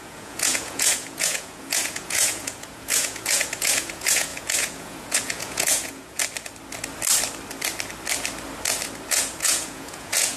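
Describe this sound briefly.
ShengShou Legend 3x3 speed cube's plastic layers clicking as they are turned by hand.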